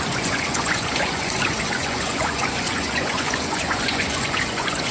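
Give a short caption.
Steady running, trickling water with small ticks and clicks scattered through it.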